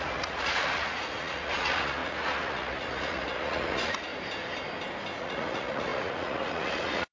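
Freight cars of a long train rolling past, steel wheels clacking at intervals over rail joints. The sound cuts off suddenly near the end.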